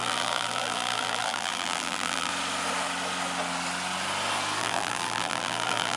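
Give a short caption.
A 4x4's engine heard from inside the cabin while driving a snowy dirt track.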